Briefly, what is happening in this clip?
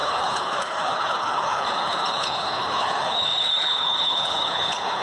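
Youth basketball game in a large, echoing hall: basketballs bouncing on the court over a steady din of voices from players and spectators, with short high-pitched tones now and then.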